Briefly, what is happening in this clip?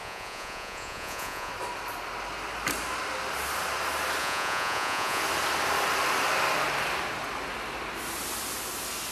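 Seagull-bone whistles blown by compressed air.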